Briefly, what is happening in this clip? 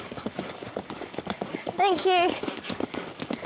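Horse's hooves striking a wet gravel track, heard from the saddle, in a steady clip-clop.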